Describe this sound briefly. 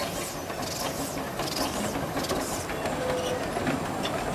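Small narrow-gauge steam locomotive working slowly past.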